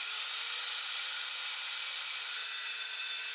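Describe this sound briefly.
A few low knocks of handling.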